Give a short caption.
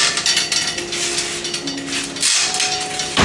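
Panels of a pet play pen being handled and moved. They rattle and scrape.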